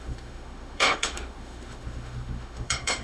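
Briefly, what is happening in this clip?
A spatula clicking and scraping against a nonstick skillet as scrambled egg and sautéed onion are stirred.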